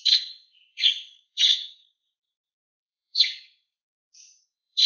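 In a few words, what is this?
budgie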